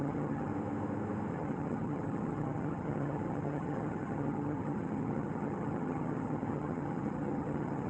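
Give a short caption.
Diamond DA42 twin-engine aircraft droning steadily in cruise or descent, heard inside the cabin.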